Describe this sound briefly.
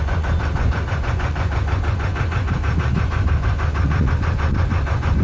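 Narrowboat's diesel engine ticking over.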